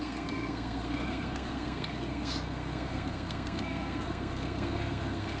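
Hidromek backhoe loader's diesel engine running steadily while its reversing alarm beeps about once a second, as the machine backs up towing a stuck Humvee out of the mud.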